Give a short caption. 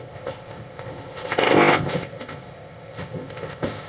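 Handling noise: a plastic bag crinkling and items being shifted around inside a cardboard box, with scattered knocks and short rustles over a steady low hum.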